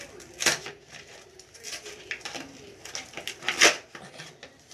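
Thin plastic packaging crinkling and crackling as it is handled and opened by hand, with two louder crackles, one under a second in and one about four seconds in.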